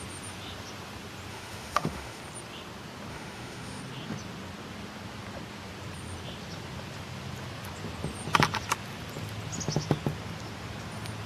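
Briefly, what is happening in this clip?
A chipmunk handling and nibbling peanuts close to the microphone: scattered sharp clicks and crackles.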